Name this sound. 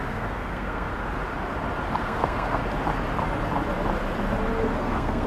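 traffic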